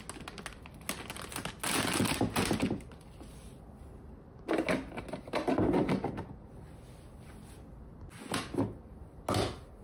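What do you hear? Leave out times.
Crinkling of a plastic granola bag being handled, in repeated stretches, with sharp knocks of plastic storage containers set down on a shelf.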